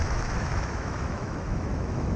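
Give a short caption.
Wind rushing over the microphone of a skydiver's first-person camera during flight under an open parachute canopy: a steady, heavy low rumble with a few brief sharper gusts.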